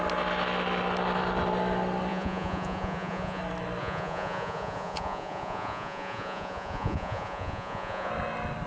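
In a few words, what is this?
ultralight aircraft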